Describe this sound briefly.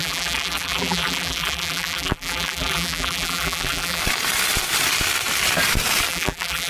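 Gyoza dumplings frying in a lidded pan on a butane camp stove: a steady, loud sizzle with small spitting pops, broken by a few short cuts.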